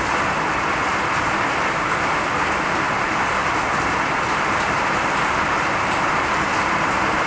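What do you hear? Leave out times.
Steady rain falling on water: an even, unbroken hiss.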